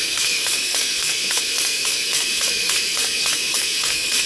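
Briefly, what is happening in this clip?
A Southworth steam-driven boiler feed pump on a miniature steam locomotive, working on saturated steam and pumping feed water into the boiler. Its strokes beat in a rapid, even rhythm over a steady hiss of escaping steam.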